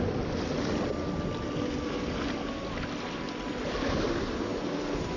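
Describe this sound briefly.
Ocean surf washing steadily on the shore, with wind buffeting the microphone and a faint steady hum underneath.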